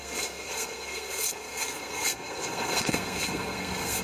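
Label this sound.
knock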